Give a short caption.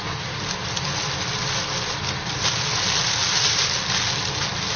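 Steady low hiss with a few brief soft knocks from measuring spoons.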